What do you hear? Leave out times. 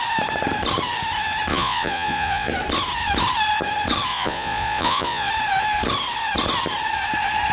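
A 50-shot consumer firework cake firing shot after shot in quick succession. Each shot whistles on the way up with a pitch that falls, among sharp bangs and crackles from the brocade breaks.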